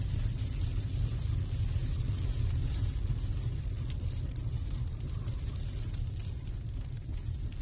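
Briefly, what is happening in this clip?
A car driving at speed.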